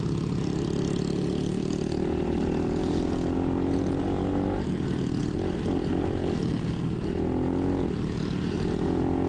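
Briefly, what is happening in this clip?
Honda CRF110 pit bike's small single-cylinder four-stroke engine running under throttle while riding, its pitch climbing and dipping several times as the throttle opens and eases.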